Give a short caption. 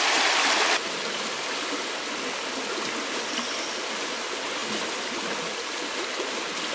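Shallow stream rushing and babbling over river stones in a steady wash of water noise.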